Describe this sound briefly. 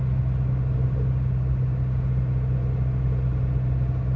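Diesel engine of a Mercedes-Benz 608 truck, heard from inside the cab, running at a steady pace under way: a constant low drone with no gear changes or revving.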